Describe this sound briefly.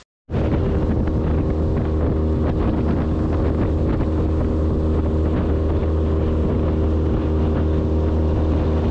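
Outboard motor running at a steady, even speed, pushing a small boat along a river, with wind on the microphone.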